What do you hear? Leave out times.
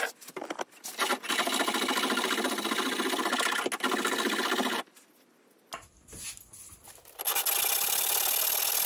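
A round file rasping across a wooden knife handle held in a vise, in several stretches of steady scratchy filing separated by short breaks.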